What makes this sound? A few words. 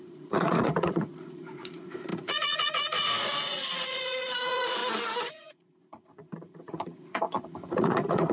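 power tool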